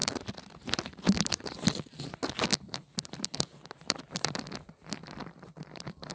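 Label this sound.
rustling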